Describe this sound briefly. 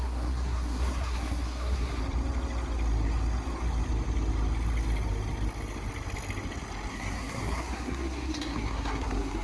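Diesel engines running steadily: a Hyundai Robex 1300W wheeled excavator working, with farm tractors running close by. A few short sharp knocks stand out over the rumble.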